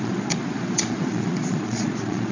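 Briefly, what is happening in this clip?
Small clicks and scrapes of a screwdriver driving the screws that hold a copper heat-pipe heatsink onto a laptop video card.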